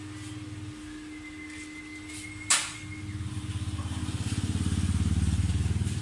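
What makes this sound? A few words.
vehicle engine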